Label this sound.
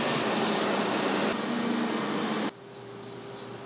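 machine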